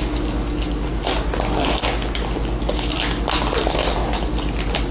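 Foil wrapper of a baseball card pack crinkling as it is torn open by hand: a run of sharp crackles, loudest about two seconds in.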